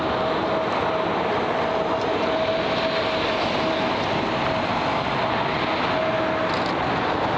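Airbus A321neo airliner on final approach with its Pratt & Whitney PW1100G geared turbofan engines at approach power. It makes a loud, steady jet rumble, with a steady whining tone over it that stops about six and a half seconds in.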